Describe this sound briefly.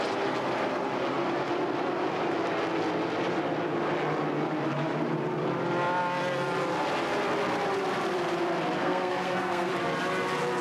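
A pack of stock race cars at full race speed, their V8 engines running hard with pitches rising and falling as the cars go past.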